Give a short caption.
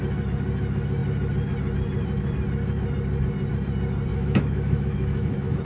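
Electric Bed Locker tonneau cover's drive running with a steady hum as the cover slides closed over a pickup bed, with three sharp clicks along the way.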